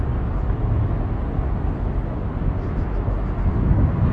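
Low, steady rumble of an approaching Norfolk Southern AC44C6M diesel freight locomotive leading a loaded coal train, growing slightly louder near the end.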